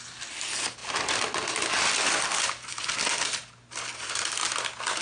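Parchment paper crinkling and rustling as it is handled, with a dough round lifted on it and lowered into a cast iron Dutch oven. The crinkling comes in two spells with a short pause a little under four seconds in.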